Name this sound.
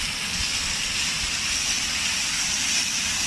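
water fountain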